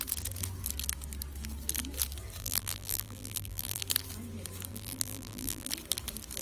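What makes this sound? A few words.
plastic bag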